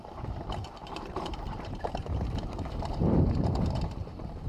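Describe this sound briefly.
Downhill mountain bike being ridden fast over a dirt trail: steady tyre rumble with frequent rattles and clacks from the chain and frame over bumps.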